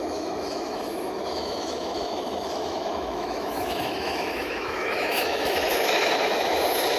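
Subway train approaching through the tunnel: a steady rumble that grows louder from about four and a half seconds in, with faint high squeals midway.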